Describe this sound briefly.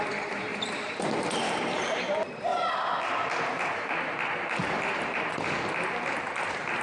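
Table tennis rallies: the plastic ball clicks sharply off bats and table in quick alternation, over a hall's background of voices.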